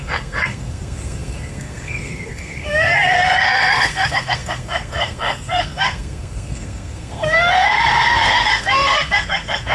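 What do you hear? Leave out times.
Decoy hen clucking in three bouts.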